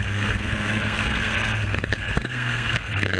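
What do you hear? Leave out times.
Superkart's 250cc two-stroke engine running at speed, heard from on board: the engine note climbs under acceleration and drops back several times as the driver lifts and gets back on the throttle around the lap.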